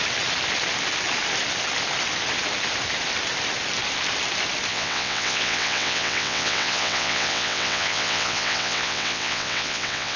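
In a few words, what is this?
rain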